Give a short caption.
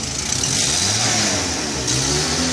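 A car engine running close by, its pitch rising and falling several times as it revs.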